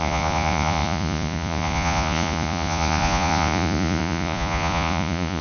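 The diesel engine of a mobile circular-sawmill rig, running steadily with an even, rapid beat as the rig drives, while rain hisses down.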